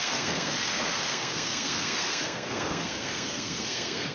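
Water rushing and splashing along the hull of a moving fishing boat, with wind buffeting the microphone.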